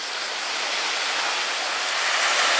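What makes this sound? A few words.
ocean waves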